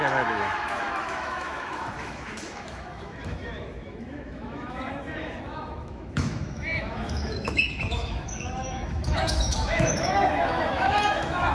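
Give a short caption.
A volleyball being struck and bouncing on a hardwood gym floor, several separate sharp knocks spread through, echoing in a large gymnasium.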